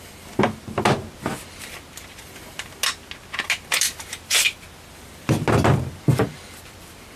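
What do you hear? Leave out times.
Glock and S&W SD9VE pistols being field-stripped by hand: irregular metallic clicks and clacks of slides, springs and barrels, with a few heavier knocks as parts are set down on a wooden bench.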